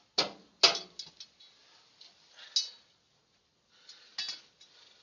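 Metal-on-metal clanks and clinks as a loosened beadlock ring is worked off an all-terrain vehicle's wheel rim: two loud ringing clanks within the first second, then a few fainter clinks around three and four and a half seconds in.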